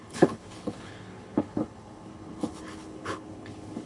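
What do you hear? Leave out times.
A hand sweeping loose wood shavings across a plywood workbench: irregular rustling scrapes, with a few sharper knocks and brushes of wood.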